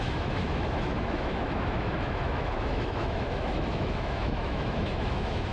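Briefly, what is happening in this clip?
DC electric commuter train running at speed, heard from a carriage window: a steady, loud rumble and hiss of wheels on rails.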